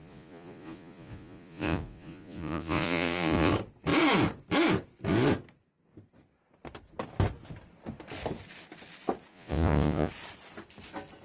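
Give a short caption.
Corded electric drill driving screws into thin metal roofing sheet in short bursts.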